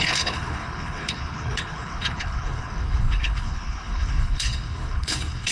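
Scattered, irregular sharp metallic clicks and ticks of a wrench and socket being handled on a steering rack mounting bolt, over a low background rumble.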